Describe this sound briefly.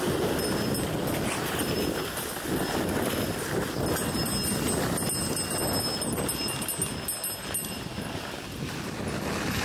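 Dog sled running over packed snow behind a team of Siberian huskies: a steady rushing hiss of the runners on the snow, with the rattle of the moving sled.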